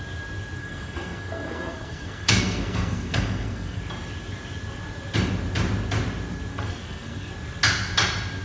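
Sharp clanks and knocks of cookware being worked at the stove, in three quick groups of two or three, the first the loudest. Underneath, the steady hum of the kitchen's extraction and fans with a thin steady whine.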